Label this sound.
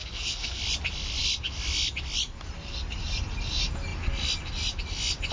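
grackle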